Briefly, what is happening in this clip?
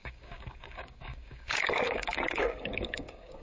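Sea water heard through an underwater camera.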